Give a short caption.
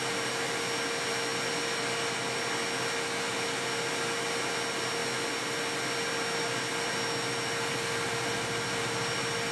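Metal lathe running steadily while its turning tool faces a cast iron flywheel: an even machine hum with a steady whine.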